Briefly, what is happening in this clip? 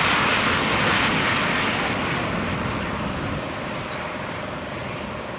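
Aermacchi MB-326 Impala's Rolls-Royce Viper turbojet running loud with a high whine as the jet rolls along the runway.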